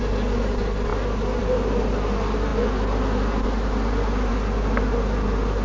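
Honeybees buzzing at a wooden hive's entrance: a steady hum.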